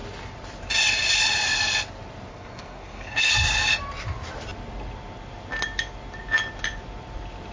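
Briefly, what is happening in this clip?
Aerosol can of Fluid Film AS-360 rust-protection spray hissing in three short bursts through its extension straw into the bicycle's headset cup.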